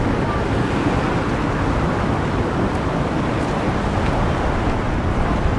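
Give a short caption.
Steady, even outdoor noise with a few faint clicks.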